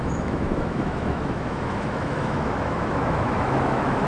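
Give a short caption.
City street traffic noise, steady.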